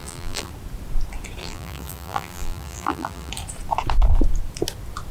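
Scattered small clicks and crunchy handling sounds close to the microphone, with a heavier low bump about four seconds in.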